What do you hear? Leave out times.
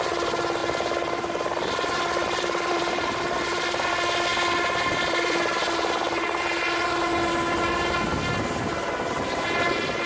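Ultrasport 496 light helicopter running steadily through lift-off and a low hover. Its engine and rotors give a loud, even, pitched drone with a thin high whine above it, holding the same pitch throughout.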